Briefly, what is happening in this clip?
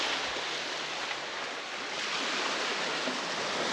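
Small freshwater stream trickling across the beach sand and seaweed, a steady rushing gurgle that grows a little louder.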